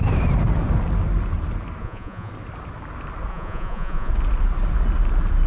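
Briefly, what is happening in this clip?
Vehicle noise with wind on the microphone.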